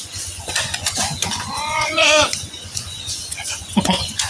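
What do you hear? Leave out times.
Goats bleating, about six separate calls with a wavering pitch.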